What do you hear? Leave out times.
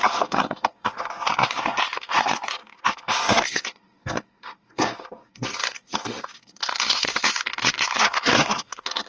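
Trading-card pack wrappers being torn open and crinkled while a stack of cards is handled, in bursts of crackling with short pauses.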